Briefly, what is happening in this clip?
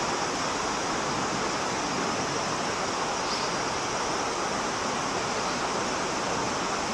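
Shallow, clear stream running over a gravel and pebble bed: a steady rush of flowing water.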